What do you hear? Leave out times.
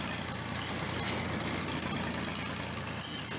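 Engine of a piling winch machine running steadily as it works the boring chisel of a cast-in-situ pile rig.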